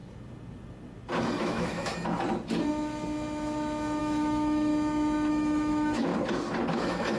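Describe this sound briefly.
Identicard Smart ID card printer, a dye-sublimation card printer, running a print job. After a short pause it makes five passes, each a steady motor whine.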